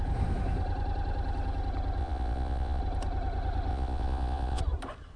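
Motorcycle engine idling with an even, rapid pulse, then switched off about five seconds in.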